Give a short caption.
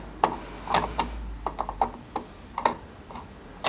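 Hand screwdriver backing out the mounting screws of an electrical outlet: a long run of small, irregular clicks and ticks of metal on metal.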